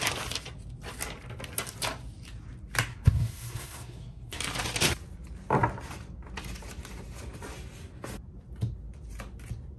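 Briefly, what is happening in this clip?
Plastic packaging crinkling and rustling in irregular bursts as a bubble mailer and clear plastic sleeves are handled.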